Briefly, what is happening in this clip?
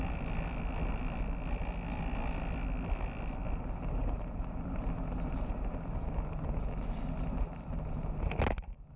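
Motorbike running steadily at road speed, heard from the moving bike: a continuous engine drone mixed with road and wind rumble.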